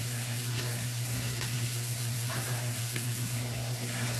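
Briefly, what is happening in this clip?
Pork belly and baby octopus sizzling steadily on a perforated round tabletop Korean BBQ grill plate, with metal tongs clicking against the grill a few times. A steady low hum runs underneath.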